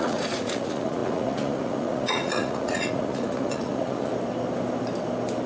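Serrated knife sawing through the crust of a baked baguette on a wooden cutting board, with a metal server clinking against a ceramic plate a few times, most sharply about two and a half seconds in and again near the end.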